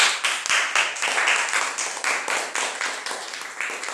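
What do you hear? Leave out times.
A group of children clapping together.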